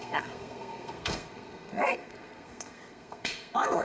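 A sheet pan of fries slid into a range oven and the oven door shut with a single thump about a second in, with a few light clicks of the tray and door around it.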